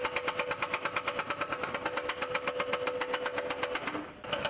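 Excavator-mounted hydraulic breaker hammering its chisel into the road surface: rapid, even blows at about ten a second over a steady whine. It pauses briefly about three and a half seconds in, then starts hammering again.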